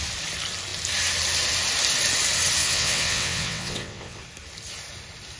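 Pork belly sizzling in a hot wok; about a second in, water poured into the hot pan sets off a loud hiss that lasts about three seconds, then the sound drops to a quieter simmer.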